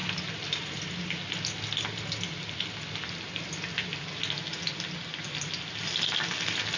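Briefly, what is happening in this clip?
Garlic and green chillies sizzling and crackling as they fry in hot oil in an aluminium kadai, stirred with a wooden spatula that scrapes against the pan.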